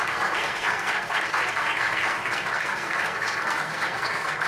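Room of people applauding, many hands clapping steadily, at the close of a talk.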